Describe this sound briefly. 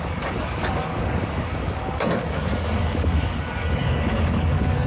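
XCMG 210 excavator's diesel engine running under load as the hydraulic boom and bucket swing and dig into dirt, with a few sharp clanks from the bucket and linkage.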